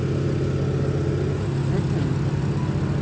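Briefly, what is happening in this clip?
A car engine idling steadily, a low even hum.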